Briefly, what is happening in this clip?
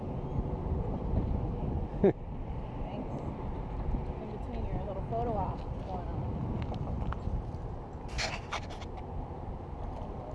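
Steady low outdoor rumble of wind and traffic.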